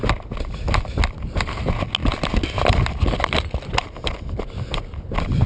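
Mountain bike rattling down a rough dirt trail at speed: tyres crunching over gravel and roots, with irregular sharp clicks and knocks from the bike, and a low wind rumble on the microphone.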